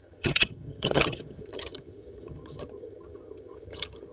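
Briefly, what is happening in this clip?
Irregular scraping, clicking and knocking of hand tools and parts being handled, in scattered bursts with sharp knocks.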